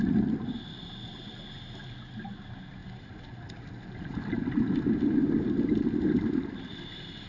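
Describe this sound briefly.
Scuba diver breathing through a regulator underwater: a short inhale hiss.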